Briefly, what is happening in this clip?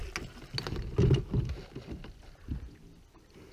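Scattered knocks and clicks of gear and feet against a small fishing boat's deck.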